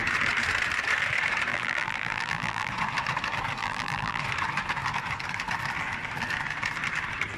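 Model train running on an exhibition layout: a steady whirring from the small motor and wheels, with fine rapid clicking on the track, easing off slightly towards the end.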